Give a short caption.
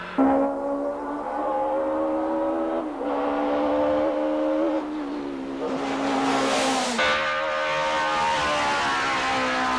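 BMW M3 race car's four-cylinder engine running hard at high revs.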